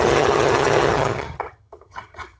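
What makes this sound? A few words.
sewing machine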